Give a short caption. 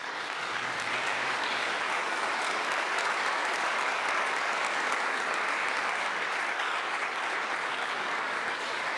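Congregation applauding in a church: dense, steady clapping from many hands that starts abruptly and holds at an even level.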